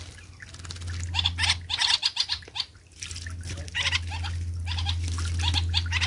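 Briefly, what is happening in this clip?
Wild birds chirping in quick, scattered calls, with wing flutters and splashing from dark-capped bulbuls bathing in shallow water. A few sharper knocks stand out, and a low hum comes and goes.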